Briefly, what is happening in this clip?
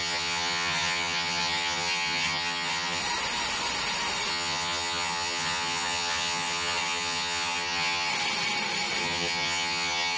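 Sawmill band saw running and ripping long meranti planks as they are pushed through the blade: a loud, steady whine over the even noise of the cut.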